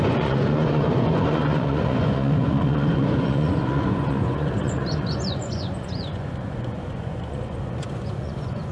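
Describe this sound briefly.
Cessna 680 Citation Sovereign business jet's twin Pratt & Whitney Canada PW306C turbofans on a low flyover.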